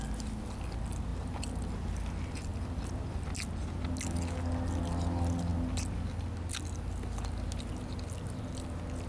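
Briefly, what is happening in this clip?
Close-up chewing and biting on pork ribs and raw vegetables: many sharp wet mouth clicks and crunches over a steady low hum.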